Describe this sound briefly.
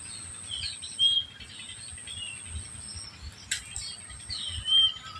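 Several small birds chirping and calling.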